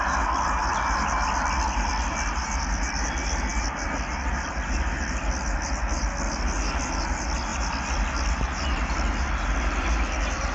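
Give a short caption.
Crickets chirping in a steady high trill over a steady low rumble.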